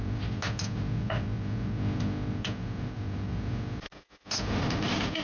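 A handful of faint, scattered clicks over a low steady hum, from a rosy-faced lovebird shifting about on neem twigs.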